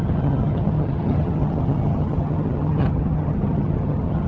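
Busy city street ambience: a steady low rumble of traffic passing close by, with a brief click about three seconds in.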